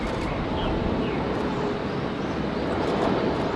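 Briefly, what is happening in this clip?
Jet engines of an Airbus A330 airliner as it flares over the runway to land: a steady rumble with a faint hum running through it.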